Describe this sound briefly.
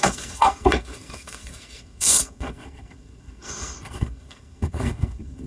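MDF strips being handled on a plastic bench top.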